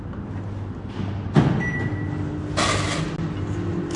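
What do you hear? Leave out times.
Kitchen handling sounds while filling a piping bag with cake batter: scattered knocks, taps and scrapes as a plastic piping bag is set in its stand and a silicone spatula scrapes batter from a stainless steel bowl, over a steady low hum.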